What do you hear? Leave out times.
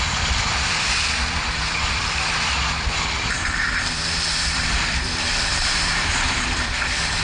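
Outrigger boat's engine running steadily under way, with wind and rushing water over choppy sea.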